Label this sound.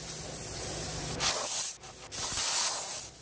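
plasma cutter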